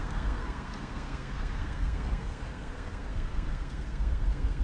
Soundscapes > Nature
Daytime ambient sounds with birds
bird, birds, nature, field-recording